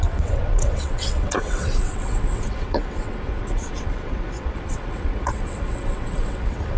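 Low steady room rumble with three sharp clicks, the first and loudest about one and a half seconds in, as a whiteboard marker is handled.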